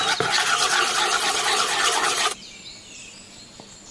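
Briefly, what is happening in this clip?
Small birds chirping throughout, in short falling calls.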